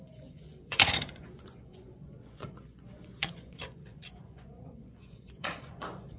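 Scissors snipping small pieces off a strip of double-sided tape: a series of sharp snips and clicks, the loudest about a second in, another near the end.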